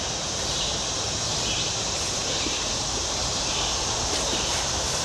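Steady high-pitched drone of insects, with soft footsteps on grass and the rustle of a canvas tipi cover being handled around its poles.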